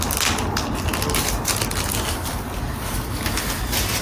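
Paper seed packet handled and opened by hand: faint crinkling and small clicks, with one sharp tick about half a second in.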